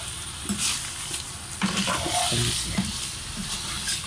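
Wooden spoon stirring raw mango slices and sugar in a nonstick pan, a few irregular scraping strokes over a steady soft sizzle from the heating pan.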